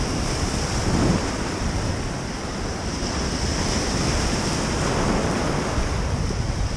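Small surf waves breaking and washing up a shallow beach close to the microphone, a steady wash that swells and eases, with wind buffeting the microphone.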